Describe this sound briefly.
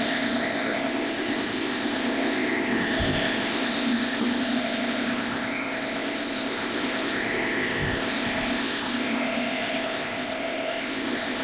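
Shark upright vacuum cleaner running steadily while it is worked across a shaggy rug: a constant motor whine.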